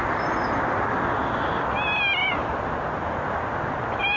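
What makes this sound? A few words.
cat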